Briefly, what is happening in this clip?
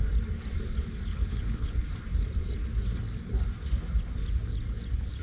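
Wind buffeting the microphone in gusts.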